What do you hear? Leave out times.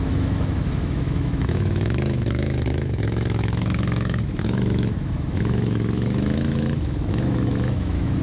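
Quad bike (ATV) engine running under load on a muddy track, its pitch rising and falling with the throttle.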